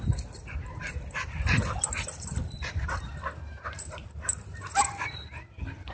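Several dogs in rough play at close range: short yips and whines among scuffling and heavy bumps, with a brief high whine about four and a half seconds in.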